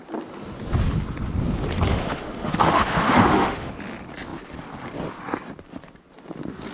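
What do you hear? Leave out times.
Skis running and turning through deep powder snow.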